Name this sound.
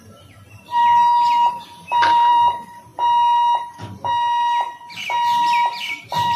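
level crossing alarm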